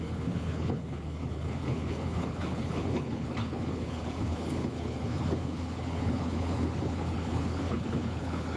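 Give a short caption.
JCB crawler excavator's diesel engine running steadily as the machine travels on its steel tracks, with a continuous rattling clatter from the tracks over the engine's low hum.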